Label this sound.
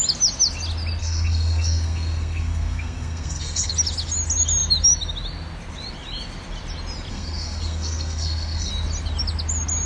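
birds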